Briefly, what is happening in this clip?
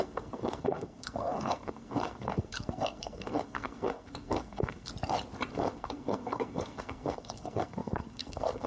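Close-miked biting and chewing of a peeled lemon: wet, juicy mouth clicks and squishes in quick irregular succession.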